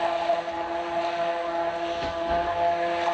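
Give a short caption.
Electric immersion blender running in a plastic pitcher, mixing chocolate milk powder into cold milk.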